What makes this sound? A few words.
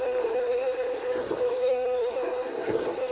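welding arc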